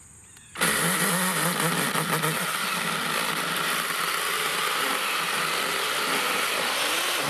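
Battery-powered NaTiddy mini chainsaw starting suddenly about half a second in, then running steadily as its chain cuts through a small tree stump.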